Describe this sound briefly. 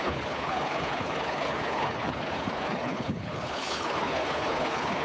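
Steady rumbling of fire engines standing with their engines running.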